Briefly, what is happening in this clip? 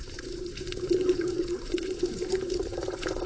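Underwater sound from a camera submerged over a coral reef: a steady muffled wash of water with a constant fine crackle of tiny clicks.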